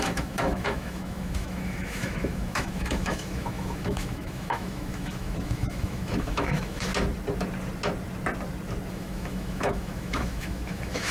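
A screwdriver working a screw into an exhaust fan's unthreaded plastic mounting hole on the back of a PC case: scattered, irregular sharp clicks and ticks as the screw is forced in.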